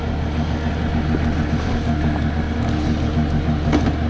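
Mercury 25 two-stroke petrol outboard idling steadily, warming up just after a cold start. A short click about four seconds in.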